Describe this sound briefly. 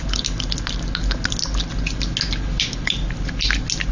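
Close-miked ASMR sounds on a binaural ear microphone.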